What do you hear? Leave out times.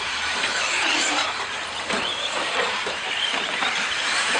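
A pack of electric 1/10-scale 4WD short course RC trucks racing on a dirt track: motors whining up and down in pitch as they accelerate and brake, over a steady hiss of tyres on dirt, with several sharp knocks.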